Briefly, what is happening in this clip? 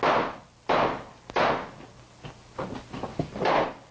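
A fight in a small room: five loud, sudden thuds and bangs in quick succession as bodies and furniture are struck during the struggle.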